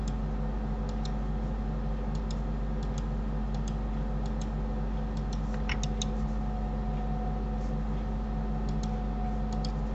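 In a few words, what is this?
computer mouse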